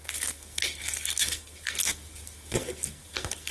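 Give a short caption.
Slime being squished, pressed and stretched by hand, giving sticky crackles, clicks and pops.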